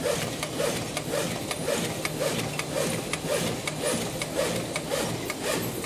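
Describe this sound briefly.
Roll die cutting machine running, cutting corrugated paper cup sleeves: a steady hum under a fast, even rhythm of machine strokes.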